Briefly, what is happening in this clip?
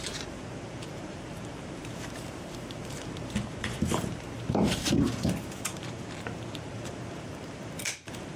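Handling sounds of jute craft work at a table: scattered soft rustles and small clicks, with a few louder short knocks and snips of tools such as scissors.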